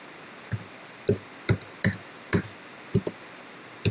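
Keystrokes on a computer keyboard as numbers are typed in: about eight separate clicks at an uneven, unhurried pace.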